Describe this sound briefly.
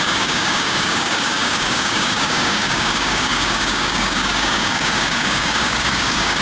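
Steady rain falling, an even hiss of drops.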